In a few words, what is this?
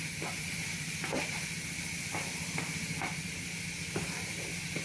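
frying food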